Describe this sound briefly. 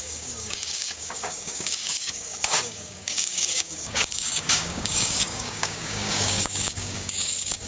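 Stick (arc) welding on a steel exhaust pipe: the electrode crackles and sizzles in several short bursts that start and stop as tack welds join an extension pipe onto the pipe.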